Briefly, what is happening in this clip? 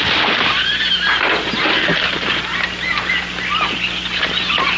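Laughter trails off.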